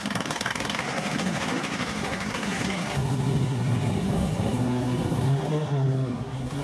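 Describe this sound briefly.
Ford GT40's V8 engine idling.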